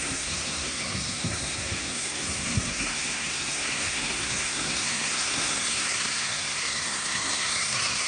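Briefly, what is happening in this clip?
Battery-powered TrackMaster Thomas toy engine running along plastic track with its coaches, a steady motor whirr.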